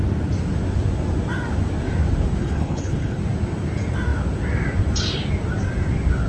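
Birds calling here and there in short separate calls, with one brief higher chirp about four and a half seconds in, over a low steady background rumble.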